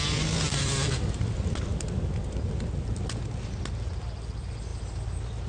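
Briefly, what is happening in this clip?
Smouldering campfire of charred logs over a steady low outdoor rumble.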